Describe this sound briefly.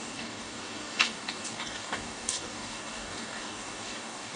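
Aluminium foil being pressed and crinkled around a circuit board chip as heat shielding: scattered small crackles and clicks.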